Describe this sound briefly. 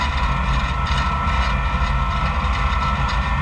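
Koehring 440 dragline's engine running steadily and loudly, heard close from the operator's seat as it works the cables to drag the bucket through the water and hoist it.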